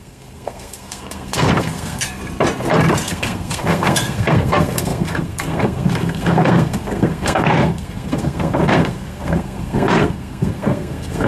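Steam locomotive's ashpan being emptied into the ash pit: about ten irregular rushing, scraping bursts as ash and clinker drop out, over a steady low hum.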